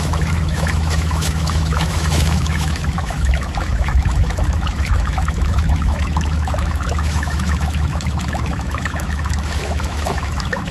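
Small forest stream trickling steadily, with scattered faint clicks over it.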